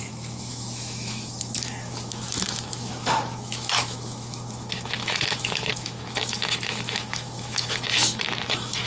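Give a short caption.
Crinkling, clicking and wet squishing of roast chicken being pulled apart and eaten by hand.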